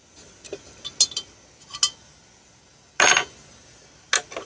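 Scattered light knocks and clicks from pots and gardening tools being handled while repotting succulents, with one louder, slightly longer clatter about three seconds in.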